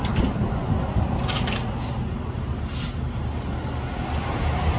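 A few short, light metal clinks from parts being handled at a metal lathe, over a steady low hum.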